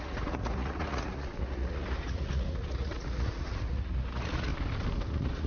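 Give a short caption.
Mountain bike riding down a dirt bike-park trail.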